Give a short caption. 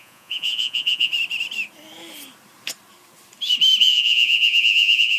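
High whistling: a short note that rises and falls.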